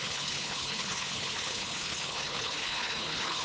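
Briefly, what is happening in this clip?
Large band sawmill running steadily, its blade cutting lengthwise through a big trembesi (rain tree) log: a continuous machine drone under the hiss of the blade in the wood.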